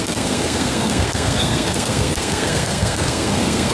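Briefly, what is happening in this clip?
Wood fire of glowing charcoal embers crackling steadily, with scattered small pops.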